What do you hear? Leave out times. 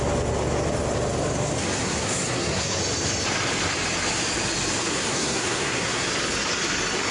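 An engine running steadily, with a hiss over it; the sound changes abruptly a few times where clips are cut together.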